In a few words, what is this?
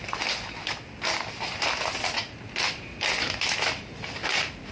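paper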